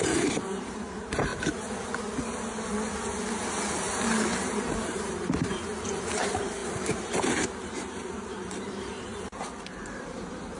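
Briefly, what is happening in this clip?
Honeybees buzzing as a crowded mass, a steady hum.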